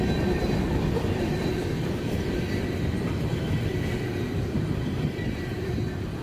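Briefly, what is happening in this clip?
Freight cars of a slow-moving manifest train rolling past: a steady rumble of steel wheels on rail with clickety-clack over the joints and faint high wheel squeal at times.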